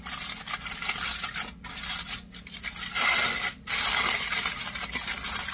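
Aluminum foil crinkling as it is folded and pressed tightly around a dish by hand. The crackle is uneven, with short pauses, and is loudest about three and a half seconds in.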